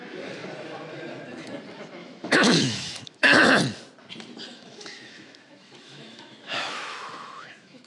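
A person breathing out heavily twice, close on a clip-on wireless mic. Each breath is voiced and falls in pitch. A softer breath follows near the end, over a low murmur of the room.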